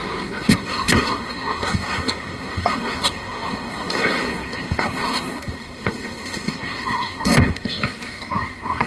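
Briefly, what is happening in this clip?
Crinkle-cut knife chopping a raw potato on a wooden chopping board.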